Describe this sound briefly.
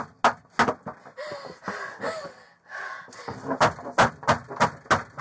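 A rapid, irregular series of loud bangs from a woman kicking and striking the inside of a police car's rear compartment, with her voice breaking in between.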